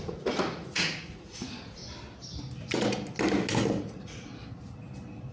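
Spatula scraping against a nonstick pan while stirring sugar into semolina sheera: irregular scraping strokes, the loudest a few around two and a half to three and a half seconds in, then quieter.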